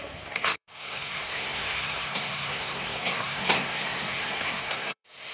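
Spice paste and onions sizzling as they fry in oil in an aluminium kadai, stirred with a flat metal dosa turner that scrapes and clicks against the pan now and then. The sound cuts out abruptly twice, about half a second in and again near the end.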